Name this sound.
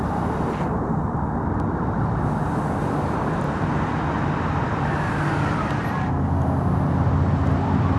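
fire engine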